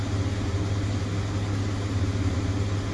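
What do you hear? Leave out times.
2010 Mitsubishi Pajero engine idling steadily with a low, even hum.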